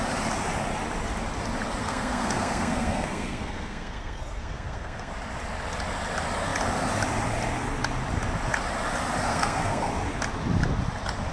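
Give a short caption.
Hearses driving past slowly one after another, a steady rush of tyres and engines swelling and fading as each car passes.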